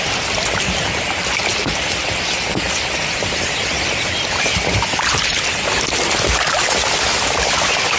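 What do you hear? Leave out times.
Water splashing and dripping off a kayak paddle with each stroke, over a steady high chatter from a large bird flock that the paddler takes for a few thousand starlings in a tree.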